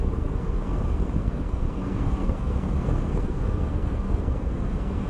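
Yamaha Tracer 9 GT's three-cylinder engine running at a steady cruise under a continuous rush of wind and road noise, heard from the rider's helmet.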